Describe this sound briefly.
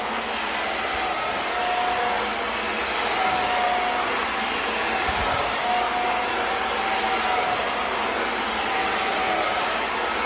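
Handheld hair dryer running steadily, a constant rush of air with a steady motor whine in it, while it blows hair dry through a brush.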